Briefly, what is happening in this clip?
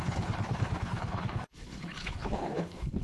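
Small outrigger boat's engine running with a fast, even chugging pulse.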